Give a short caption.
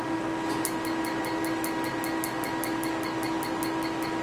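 PicoSure tattoo-removal laser firing pulses into the skin.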